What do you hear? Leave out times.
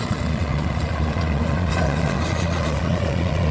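Fendt 209P tractor's diesel engine running steadily as it pulls a ROC RT380 belt rake through cut ryegrass at field speed.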